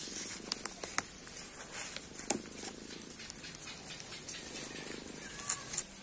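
A cat purring steadily while being stroked, with a few sharp clicks over it; the loudest click comes about two and a half seconds in.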